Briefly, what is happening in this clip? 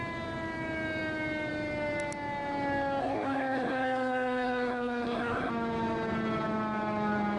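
Fire engine's mechanical siren coasting down after a wind-up, in one long wail that falls slowly in pitch. It grows louder as the engine approaches.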